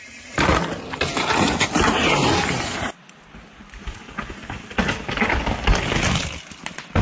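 Mountain bike crash: a sudden hard impact about half a second in, followed by a couple of seconds of scraping and clatter. After an abrupt cut comes a run of scattered knocks and rattles of a bike on rough ground, with another hard hit near the end.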